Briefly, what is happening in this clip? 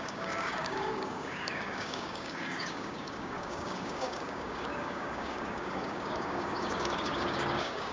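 Birds chirping and trilling in the background, with a few light clicks and taps.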